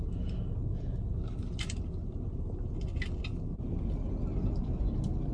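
Steady low rumble inside a car cabin, with a few faint clicks and sips as a soda is drunk through a straw.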